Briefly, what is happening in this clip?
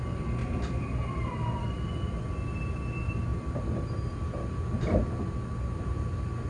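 Running noise inside an E257 series 0 limited express electric train car, picked up through the window glass.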